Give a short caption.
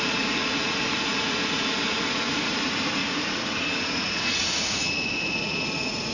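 LeRoi CompAir rotary screw compressor, driven by a 25 hp three-phase electric motor, starting up.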